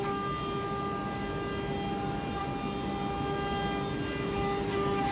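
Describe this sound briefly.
CNC router spindle cutting polycarbonate sheet: a steady high-pitched whine with several overtones, holding an even pitch, over a constant rushing noise.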